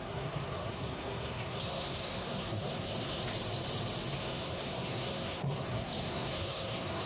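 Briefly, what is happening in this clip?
Mussels boiling in a frying pan of foaming liquid on a gas stove.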